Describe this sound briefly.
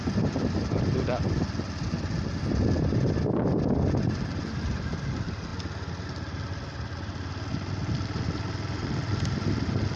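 Motor scooter engine and road noise while riding along at steady speed, mixed with rushing air on the microphone.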